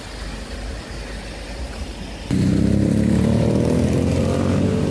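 Low street rumble, then from about two and a half seconds in a vehicle engine running loud, its pitch rising slightly as it accelerates.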